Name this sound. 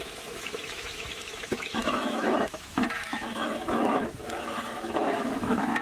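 frying onions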